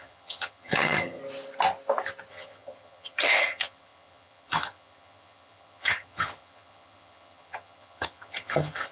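Light clicks and knocks of hands handling the breadboard assembly, a soldering iron and solder wire, with one clink about half a second in that rings on for over a second.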